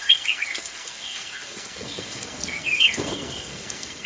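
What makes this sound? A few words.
bulbul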